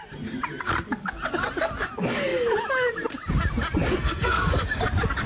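Laughter and giggling, dense and lively, with short pitched sounds that rise and fall.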